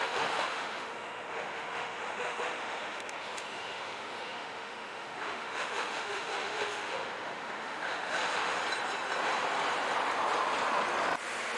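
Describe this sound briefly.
Street traffic.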